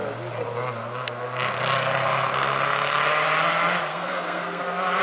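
Rally car engine on a tarmac special stage, heard at a distance. Its note drops at the start, then climbs slowly as the car accelerates, and gets louder near the end.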